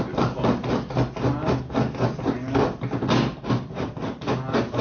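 Rapid knocking and clattering from hands working the egg-turner tray and its threaded axle and nut inside a styrofoam incubator, several small knocks a second, with one louder knock about three seconds in. A steady low hum runs underneath.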